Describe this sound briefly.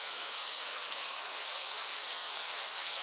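Steady rain falling.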